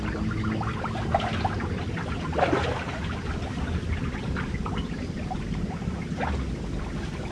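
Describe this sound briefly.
River water lapping and trickling against a wooden jetty, with small splashes throughout.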